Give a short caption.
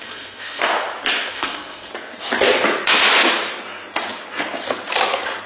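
A few irregular knocks and thuds from a person moving about on a hard tiled floor.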